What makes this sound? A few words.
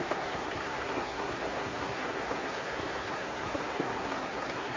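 stream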